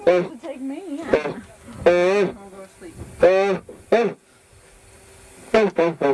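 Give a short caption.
Raised voices calling out in short bursts.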